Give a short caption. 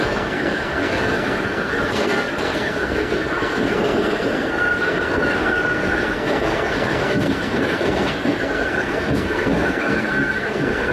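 R46 subway car running at speed through a tunnel, its drive giving a steady high-pitched howl over the rumble of wheels on track. A few clacks of wheels over rail joints come through it.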